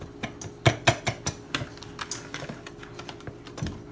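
Wire whisk stirring dry flour and sugar in a plastic mixing bowl: quick, irregular clicks and taps of the wires against the bowl, over a faint steady hum.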